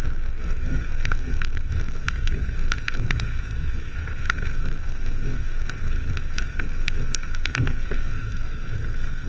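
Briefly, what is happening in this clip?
Steady, muffled low rumble of a vehicle driving over a rough dirt road, picked up by a camera mounted on its hood, with many scattered sharp ticks throughout.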